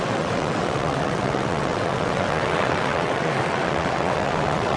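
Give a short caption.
Sea surf: waves washing over a rocky shore, a steady rushing noise.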